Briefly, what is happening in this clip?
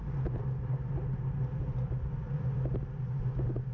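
Steady, loud wind rumble buffeting the microphone during a bicycle race at speed, with a few sharp clicks scattered through it.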